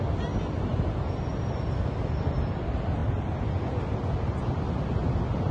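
Steady wash of sea surf mixed with wind buffeting the microphone, an even rushing noise heaviest in the low end.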